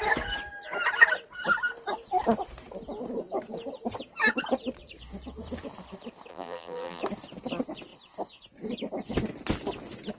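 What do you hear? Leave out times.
A flock of chickens clucking steadily while they forage.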